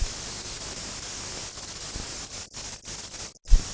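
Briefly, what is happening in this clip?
Steady hiss and static of an old film's blank soundtrack.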